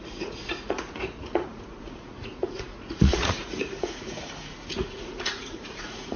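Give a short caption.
Eating sounds: short, irregular clicks and clinks of chewing and utensils.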